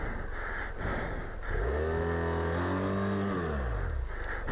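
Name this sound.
motorcycle engine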